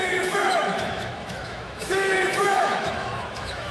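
Basketball dribbled on a hardwood court over steady arena crowd noise. Two held tones, each about a second long, sound near the start and about two seconds in.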